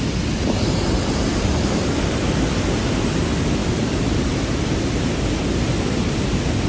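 Steady rush of a rain-swollen river running fast over rocks and a weir, an even roar of water.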